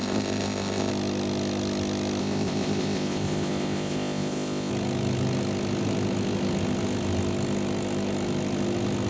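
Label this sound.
motor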